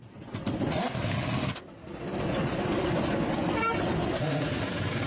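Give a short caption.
Heavy pneumatic impact wrench hammering on truck wheel nuts, in several short runs that build in loudness.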